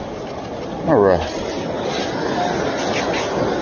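A man's short vocal sound falling steeply in pitch, about a second in, over a steady rushing background of wind and surf on the open beach.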